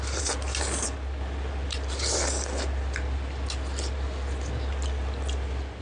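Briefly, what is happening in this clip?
Two people biting into and chewing ripe watermelon slices close to the microphone: crunchy bites and wet chewing with scattered clicks, over a steady low hum.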